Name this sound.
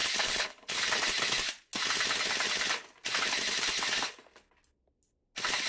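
pellet gun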